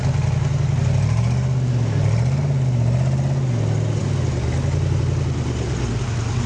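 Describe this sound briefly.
Off-road challenge truck's engine revving up and down under load as it drives through mud, its pitch rising and falling over and over.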